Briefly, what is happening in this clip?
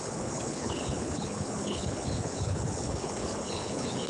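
Insects droning steadily in a high, even hiss.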